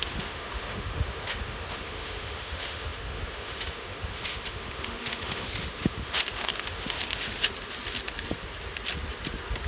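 Honey bees buzzing around open wooden hive boxes, a steady hum with a few short, light knocks of the wooden box being set and shifted into place.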